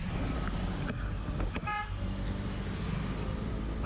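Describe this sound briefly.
Auto-rickshaw's small engine running steadily while riding through city traffic, heard from inside the open cab with rattles.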